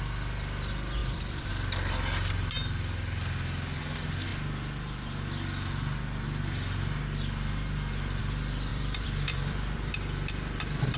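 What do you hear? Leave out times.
A few sharp metallic clinks over quiet outdoor background.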